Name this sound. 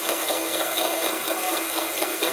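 CNC router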